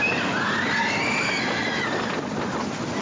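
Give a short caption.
Mine-train roller coaster train running along its steel track, a loud, steady noise of wheels and cars.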